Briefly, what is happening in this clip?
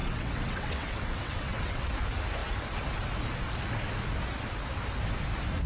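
Steady wind and road noise of a car driving along a paved road, a low rumble under an even hiss.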